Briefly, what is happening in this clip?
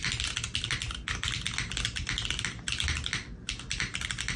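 Steady, continuous typing on a SINGAKBD Kohaku R2 custom mechanical keyboard fitted with Cherry Nixie switches, GMK Nord keycaps and an aluminium leaf-spring plate without foam.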